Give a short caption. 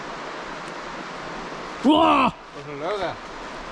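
Steady rush of shallow river water running over stones, with a few faint crackles of rustling undergrowth.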